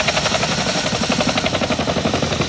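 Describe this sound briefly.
CH-47 Chinook tandem-rotor helicopter flying low overhead, its rotors beating in a rapid, even rhythm that grows steadily louder.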